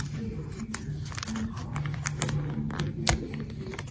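Clear plastic packaging crinkling and crackling in the hands as it is worked open, in irregular small clicks with one sharper crack a little over three seconds in.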